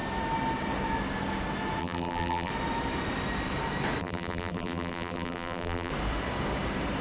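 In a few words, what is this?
train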